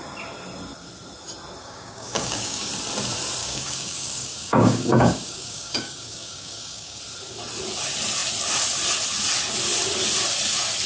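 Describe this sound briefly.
Flour sizzling in hot oil in a nonstick pan while a whisk stirs it, with scattered knocks of the whisk on the pan.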